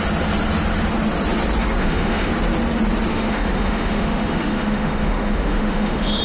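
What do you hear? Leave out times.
Steady engine and road noise of a Haryana Roadways bus, heard from inside the cabin while it cruises in traffic.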